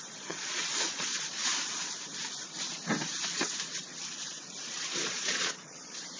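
Bubble wrap crinkling and rustling as it is handled, with a few sharper crackles about halfway through.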